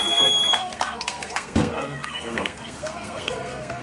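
Several young cricketers' voices calling out and chattering over one another on the field, with a thin steady high tone in the first second and a single sharp knock a little before the middle.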